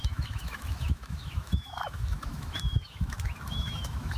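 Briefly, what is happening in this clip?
Flock of wild turkeys feeding.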